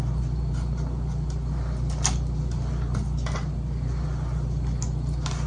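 A few faint clicks of a utensil against a metal pot as pieces of meat are put in, over a steady low hum.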